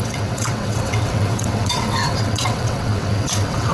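Eating sounds: a handful of faint, scattered clicks from a fork against a plate and mouth smacking while chewing, over a low steady hum.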